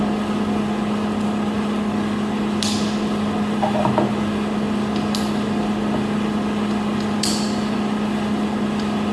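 Small plastic building bricks clicking as they are pressed together by hand: three sharp clicks a couple of seconds apart. Under them runs a steady low electrical hum.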